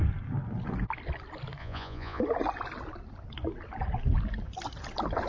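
Canoe paddle strokes in the water: irregular swishing and splashing, loudest at the start, with further strokes about two and a half seconds in and again near the end.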